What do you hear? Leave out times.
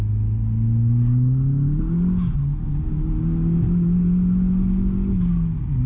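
Audi S3 replica's 1.8-litre turbocharged four-cylinder engine, heard from inside the car under way.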